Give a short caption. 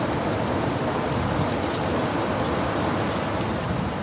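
Outdoor ambience: a steady hiss with faint, short high-pitched chip notes scattered irregularly throughout, typical of small birds.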